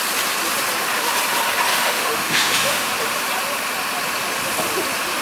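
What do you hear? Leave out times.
Fire-ground noise: a fire engine's engine running steadily to drive its pump, with hissing from water spray and steam on the burning roof.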